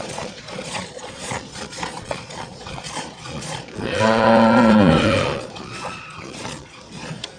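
A cow moos once, a single call of about a second and a half halfway through. Around it, faint quick spurts of milk hit a steel pail as the cow is milked by hand.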